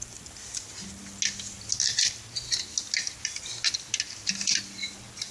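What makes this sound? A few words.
clicks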